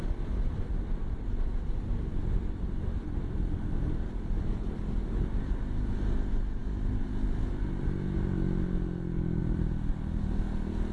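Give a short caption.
Motorcycle being ridden: wind rushing over the microphone with the engine running underneath.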